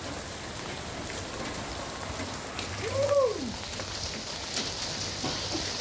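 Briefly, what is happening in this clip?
Steady rain falling and pattering on the ground and surfaces.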